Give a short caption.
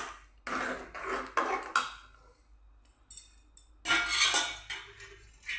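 A metal ladle stirring watery greens in a metal kadhai, scraping and clinking against the pan in a string of irregular strokes.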